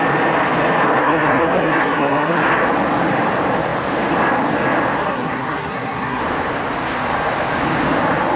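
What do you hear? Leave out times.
Boeing 737-800's CFM56-7B turbofan engines at takeoff climb power: a loud, steady jet roar.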